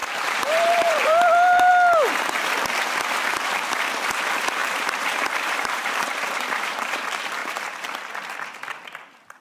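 Large audience applauding, with one long held cheering call from someone in the crowd about half a second in; the clapping dies away near the end.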